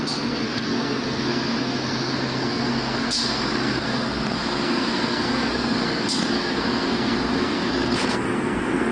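R46 subway car standing at the platform, its onboard equipment giving a steady hum and hiss. Short, sharp hisses come about every three seconds.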